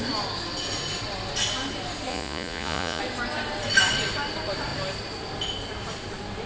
Eingangshalle zu einem Kino Center, Hintergrundsmuzak, Werbeankündigungen, Warteschlange an der Kasse, Ticket- Kommunikationen
soundmap nrw: social ambiences/ listen to the people - in & outdoor nearfield recordings
24 January 2009, ~17:00